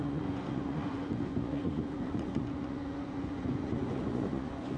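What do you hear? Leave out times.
Running noise heard inside an electric train travelling at speed.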